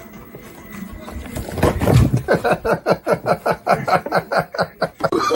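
A loud sudden sound a little after one and a half seconds in, followed by a person's rapid, rhythmic laughter, about five bursts a second, that stops shortly before the end.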